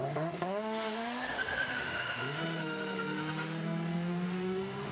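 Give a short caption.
Toyota Glanza V's 1.3 L 4E-FTE turbocharged four-cylinder revving up and down hard as the car accelerates away.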